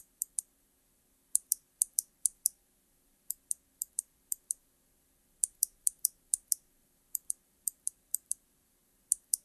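Loose Kailh BOX clicky switches pressed by hand in sets of about five sharp, crisp clicks. Quieter sets from a BOX White switch alternate with louder, slightly higher-pitched sets from a BOX Navy switch, whose thicker click bar makes it much louder.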